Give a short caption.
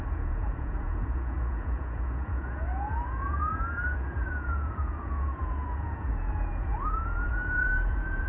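Police car siren wailing in slow sweeps, rising and falling in pitch.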